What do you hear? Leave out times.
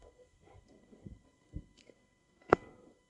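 A husky gnawing a rawhide-style chew bone: irregular crunches and clicks of teeth on the bone.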